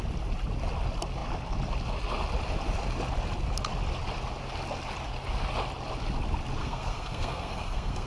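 Wind buffeting the microphone over small waves washing against shoreline rocks.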